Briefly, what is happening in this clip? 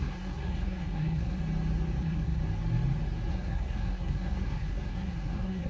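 A motor running with a steady low hum and rumble, heard from inside a car.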